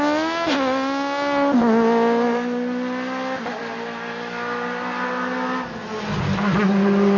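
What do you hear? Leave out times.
Norma M20FC sports-prototype race car's engine at full throttle on a hillclimb, its pitch climbing through the gears with sharp drops at each upshift.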